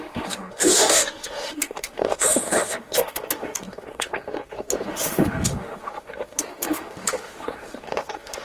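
Close-miked eating sounds: fingers squishing rice and chicken curry gravy on a plate, with wet chewing and lip-smacking clicks.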